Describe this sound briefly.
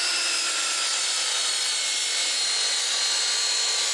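DeWalt miter saw running at full speed with a steady whine as its blade is brought down through a wooden board.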